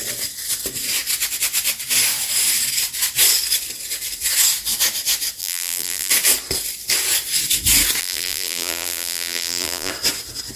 Sound effects > Human sounds and actions
HMNSkin-Samsung Galaxy Smartphone Scrubbing, Skin, Brush Nicholas Judy TDC
Scrubbing skin with a brush.